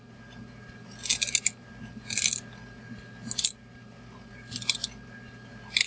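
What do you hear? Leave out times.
Scissors snipping through the plush toy dog's fur fabric.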